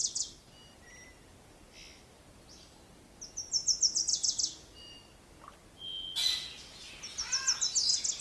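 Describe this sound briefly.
Songbirds singing.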